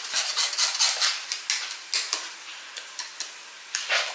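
Small metal spoon scraping baking powder through a small mesh sieve: a run of light, quick scratchy clicks that thin out about halfway through, with a few more near the end.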